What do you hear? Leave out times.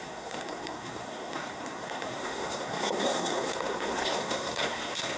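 Model train running on the layout: light, irregular clicking and ticking from its wheels on the track.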